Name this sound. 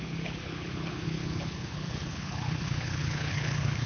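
vehicle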